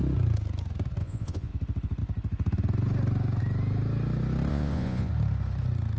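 CFMoto 450L ATV engine running on and off the throttle: the revs drop about half a second in, climb again, then ease off near the end, with knocks and clatter from the machine over rough ground.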